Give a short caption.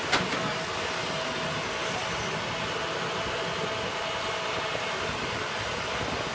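Kuhn Knight Botec 4063 truck-mounted four-auger mixer and its Western Star truck running: a steady mechanical drone with faint steady hums.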